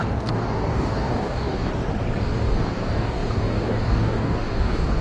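A rocky creek's water rushing, a steady, even hiss.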